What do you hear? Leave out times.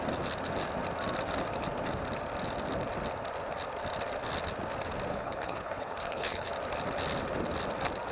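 Steady wind rush and tyre-on-asphalt noise from a road bike riding at race speed, picked up by a bike-mounted camera's microphone, with scattered light clicks and rattles.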